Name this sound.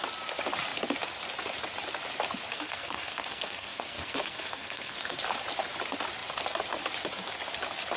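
patter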